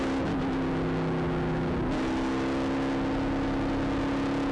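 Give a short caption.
V8 Supercar's V8 engine heard loud from inside the cockpit at racing speed, its pitch climbing and stepping down repeatedly as it goes through the gears.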